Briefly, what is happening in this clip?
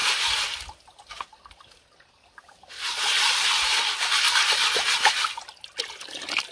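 Water trickling and splashing steadily while a plastic colander of gravel is sloshed in a basin of water.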